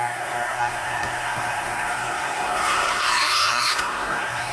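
Corded electric hair clippers running with a steady buzz as they cut a mannequin head's hair, with a brief rougher patch about two and a half seconds in.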